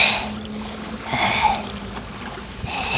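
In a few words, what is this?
breathing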